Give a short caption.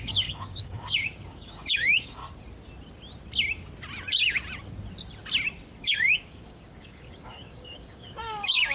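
Sparrows chirping: short, sharp chirps that sweep downward in pitch, singly or in quick clusters.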